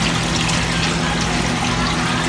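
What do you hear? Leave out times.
Aquarium water steadily trickling and pouring as it circulates through the tank, over a low steady hum.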